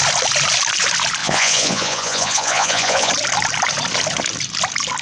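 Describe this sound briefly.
Water pouring and dripping off a woven bamboo fish trap as it is lifted out of shallow flood water.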